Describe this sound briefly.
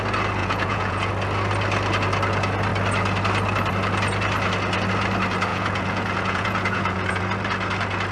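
1949 Caterpillar D2 crawler's four-cylinder diesel engine running steadily under way, running as it should. It grows louder over the first two-thirds as the crawler comes closer.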